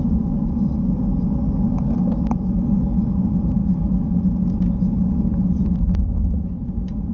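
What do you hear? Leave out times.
Steady low rumble of wind and road noise on a camera riding on a moving road bike, with a few faint ticks.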